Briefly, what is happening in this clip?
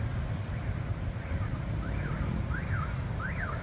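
Street traffic, mostly motorbikes, gives a steady low rumble.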